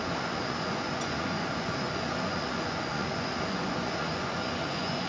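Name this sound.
machinery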